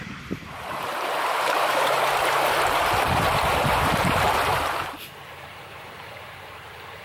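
Steady rush of flowing river water that swells in about half a second in and cuts off abruptly about five seconds in, leaving only a faint, quiet background.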